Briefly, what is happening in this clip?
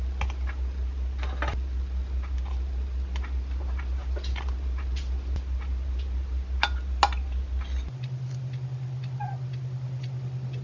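Small clicks, taps and rustles of hands assembling a pork cutlet sandwich: bread set on plastic wrap, metal tongs placing the fried cutlet, avocado slices laid on top.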